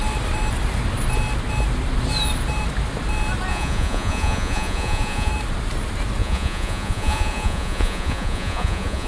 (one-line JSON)
{"title": "City centre pedestrian crossing, Tartu, Estonia", "latitude": "58.38", "longitude": "26.73", "altitude": "41", "timezone": "Europe/Berlin"}